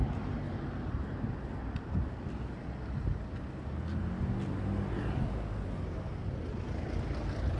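Busy city-street ambience: a continuous rumble of motor traffic with scattered small knocks and clicks. A vehicle engine's hum swells up nearby about halfway through, then fades back into the traffic.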